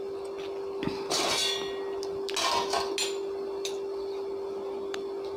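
Steel spoon clinking and scraping against a small stainless-steel bowl: two short scrapes and several scattered light clinks, over a steady hum.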